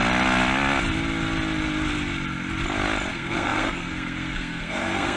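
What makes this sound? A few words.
dirt bike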